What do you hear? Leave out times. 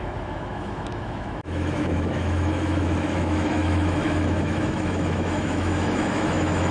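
Class 185 diesel multiple unit drawing into the platform, a steady rumble that slowly grows louder.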